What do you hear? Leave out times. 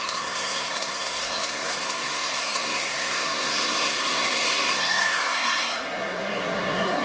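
Conveyor drum sander running.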